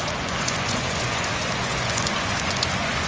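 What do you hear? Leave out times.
Steady rain falling at night on grass, leaves and a puddled path: an even hiss with many sharp individual drop splats.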